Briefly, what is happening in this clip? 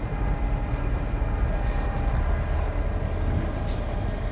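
Engine of a Terex Stinger BT4700 boom truck running steadily, a low even rumble.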